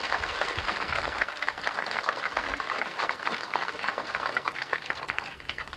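Crowd applauding: many hands clapping in a dense, even patter that tails off near the end.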